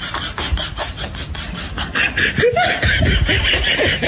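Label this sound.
human voice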